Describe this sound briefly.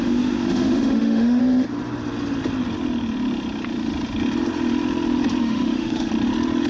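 Dirt bike engine running on a trail ride, its pitch rising in short rev surges several times and falling back as the throttle is eased.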